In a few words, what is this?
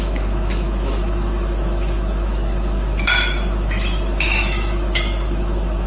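spoon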